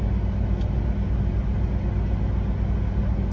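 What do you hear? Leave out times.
Semi-truck's diesel engine idling, a steady low rumble heard from inside the cab, with a steady hiss of rain on the windshield and cab.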